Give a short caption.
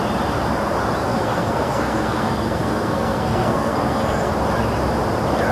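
Birds calling.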